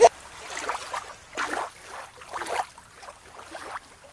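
Small waves lapping over wet sand and gravel at the water's edge, coming in soft surges about once a second.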